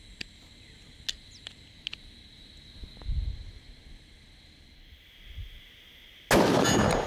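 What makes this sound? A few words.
rifle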